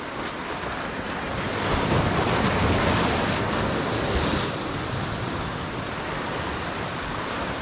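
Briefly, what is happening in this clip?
Sea waves breaking and washing over the rocks of a breakwater.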